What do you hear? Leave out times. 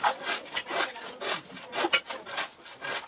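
Close-up eating sounds: fingers working rice and fried fish on a banana leaf.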